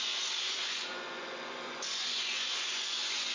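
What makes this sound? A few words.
power sander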